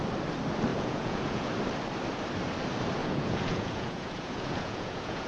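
Steady rushing wash of surf, sea water moving over a rocky shore, easing off slowly, with a faint click near the end.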